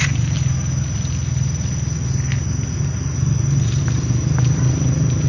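Night insects trilling steadily in a high, even tone, over a low steady hum, with a few faint clicks.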